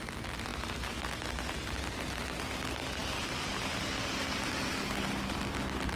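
Light rain falling, a steady patter with many separate drop ticks close by. A faint low hum runs underneath from about two and a half seconds in.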